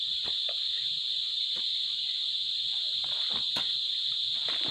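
Steady, high-pitched insect chorus, like crickets, filling the background, with a few faint knocks and rustles from containers being handled.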